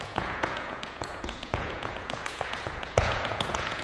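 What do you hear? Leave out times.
Irish dance hard shoes striking a hard floor: a quick, irregular run of heel and toe clicks.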